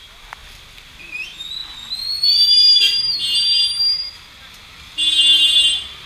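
Two loud, high-pitched squeals in street traffic. The first slides upward about one and a half seconds in and holds for about two seconds. The second is shorter and comes near the end.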